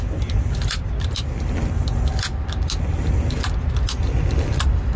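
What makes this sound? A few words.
wires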